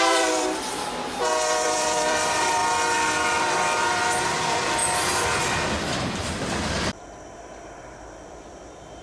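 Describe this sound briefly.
Diesel freight locomotive's air horn sounding a chord of several tones in a series of about seven blasts, typical of a train signalling at a grade crossing as it approaches. The locomotive's rumble grows louder under the later blasts.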